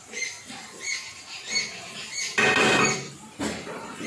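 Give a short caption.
Spatula scraping and knocking against a non-stick wok as a chopped chicken and vegetable mix is stirred.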